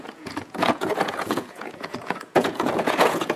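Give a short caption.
Crinkling and tearing of plastic shrink wrap and handling of cardboard card boxes as two trading-card hobby boxes are unwrapped and their packs pulled out, in irregular bursts of rustling with a few knocks.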